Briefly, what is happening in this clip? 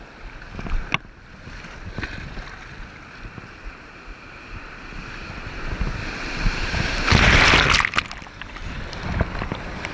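Rushing white water heard from a kayak running an artificial rapid, with paddle splashes and two sharp knocks.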